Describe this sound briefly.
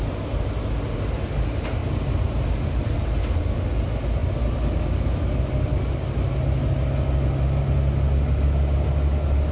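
Inside a Volvo B9TL Enviro 400 double-decker bus under way: a steady low drone from its Volvo D9B six-cylinder diesel together with road and wind noise, the engine note swelling and easing a few times.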